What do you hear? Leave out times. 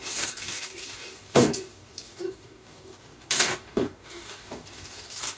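Hands unpacking a 3D printer and its boxed parts: a handful of scattered knocks, clunks and rustles of packaging at irregular intervals.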